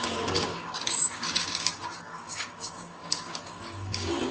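Small metal parts being handled: a brass threaded rod and its clamp clicking and tapping in a series of short, light clicks. A faint steady tone runs through the first half.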